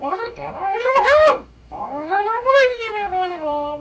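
A puppet character's high, wordless whining voice: two long wails, the first rising and arching over about a second and a half, the second rising and then falling away.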